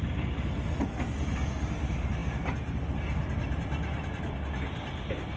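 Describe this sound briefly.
Pakistan Railways passenger coaches rolling past at close range: a steady, loud rumble of the running gear, with irregular wheel clacks over the rail joints.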